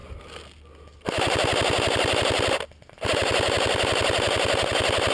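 Airsoft rifle firing on full auto in two long bursts: a short pause about halfway, then a longer burst that runs on to the end.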